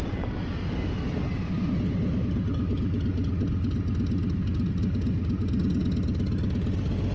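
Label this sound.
motorcycle engine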